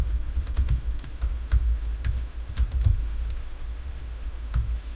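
Typing on a computer keyboard: a run of irregular key clicks that stops shortly before the end.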